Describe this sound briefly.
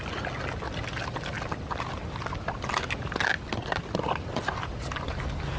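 Dogs eating from a feeding tray: scattered clicks and knocks.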